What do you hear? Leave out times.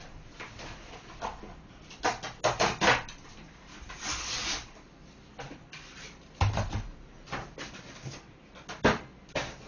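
Fried chicken being pulled apart by hand inside a cardboard takeout box: rustling and crackling of the box and crisp batter, with a few sharp knocks on the table.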